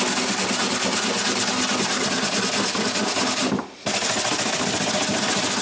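A small stainless steel brush scrubs back and forth over the plastic surface of a lawnmower fuel tank in quick rasping strokes, roughing and cleaning it before plastic welding. It stops briefly about three and a half seconds in, then carries on.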